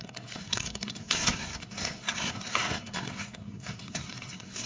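Clear plastic bags crinkling and rustling as they are handled, in irregular spurts, the loudest about one and a half seconds in.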